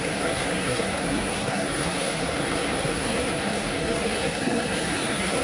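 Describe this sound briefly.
A parked twin-engine business jet's turbofan engines running at idle, a steady rushing noise with a thin high whine.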